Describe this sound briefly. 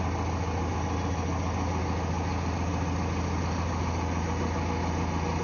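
JCB 3DX backhoe loader's diesel engine idling steadily.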